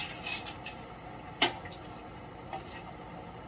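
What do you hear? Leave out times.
Foam clamshell takeout containers handled and a lid pressed shut: scattered light clicks and knocks.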